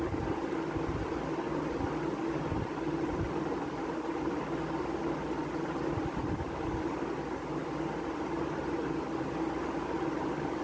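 Steady machine hum with a low steady tone, and a few soft low thumps.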